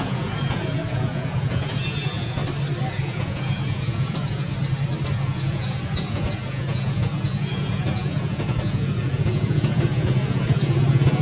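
A bird singing: about two seconds in, a fast high trill that slowly slides lower, then a string of separate short falling chirps, about two a second. A steady low hum runs underneath.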